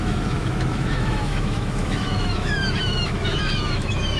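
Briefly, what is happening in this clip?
Tractor engine running steadily under load while pulling a four-furrow plough.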